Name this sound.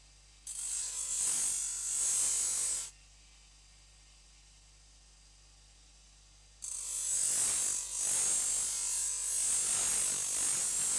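bench grinder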